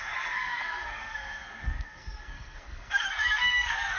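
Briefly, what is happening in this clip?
Many gamecocks crowing from all around, one call after another overlapping with no break.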